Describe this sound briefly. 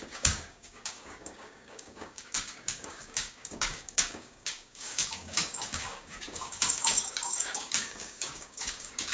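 A dog's claws clicking and skittering on a vinyl kitchen floor as it scrambles after light spots.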